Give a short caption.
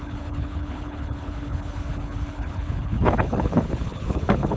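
1996 service truck's engine idling while its hydraulic crane is worked to lower and stow the boom: a steady drone with a held hum that comes and goes, and several louder rushes of noise.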